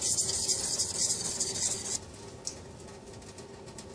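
A Takamura HSPS Pro honesuki blade being stroked rapidly back and forth on a wet whetstone: a scraping rasp of steel on stone that stops abruptly about halfway through.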